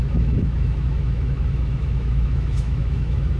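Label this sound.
vehicle engine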